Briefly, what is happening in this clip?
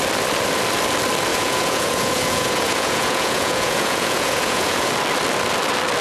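Steady whir and hiss of a camera drone's propellers hovering, with a faint steady whine from its motors.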